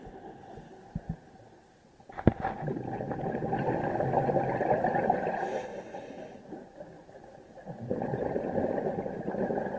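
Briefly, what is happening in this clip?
Scuba diver's breathing on a regulator, heard underwater.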